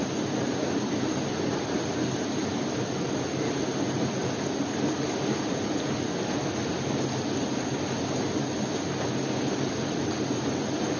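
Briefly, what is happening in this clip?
Small waterfall pouring into a rock pool: a steady, even rush of falling water.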